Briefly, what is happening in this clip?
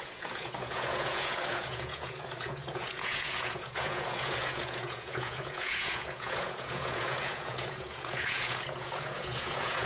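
Tap water pouring into a plastic basin of snails while hands swish and rub the snails about in the water, splashing.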